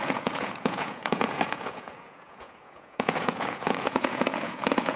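Aerial fireworks shells bursting in quick succession in a star mine barrage: a dense string of sharp bangs that thins out about two seconds in, then breaks out again suddenly just after three seconds.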